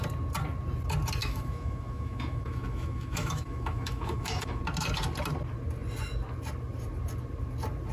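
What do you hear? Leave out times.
Scattered quiet clicks and taps of a screwdriver, screws and metal parts as an amplifier module on its finned aluminium heatsink is unscrewed and unplugged from the power amplifier's chassis.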